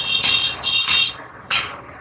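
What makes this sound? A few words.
hammer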